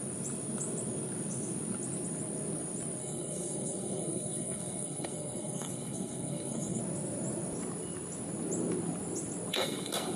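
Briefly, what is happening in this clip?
Bow shot at feeding wild hogs.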